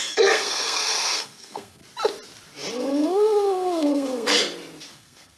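Domestic cat hissing and yowling in an aggressive standoff with another cat: a long hiss, then a drawn-out yowl that rises and then falls in pitch, followed by another short hiss.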